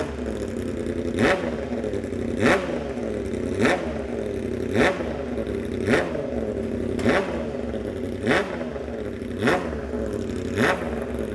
day of champions ... silverstone ... pit lane walkabout ... rode lavalier mics clipped to hat to ls 11 ...